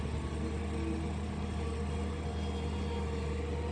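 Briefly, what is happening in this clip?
SANY SY210C excavator's diesel engine running steadily as the machine digs and loads.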